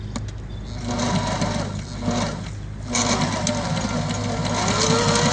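Sewing machine stitching through a folded hem of woven vinyl-mesh floor covering fabric. It runs in two spurts that speed up and slow down, over a steady low hum, and there is a sharp click near the end.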